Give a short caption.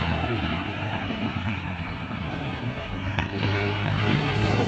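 Massey Ferguson tractor's diesel engine working hard as it pulls a loaded earth trailer. It runs loudest and roughest.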